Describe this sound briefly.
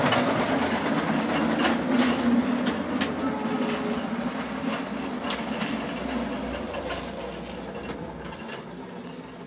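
Ride-on 1:8 scale model locomotive running on garden track.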